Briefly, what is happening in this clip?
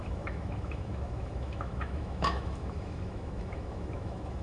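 Glass pot lid clinking as it is set down.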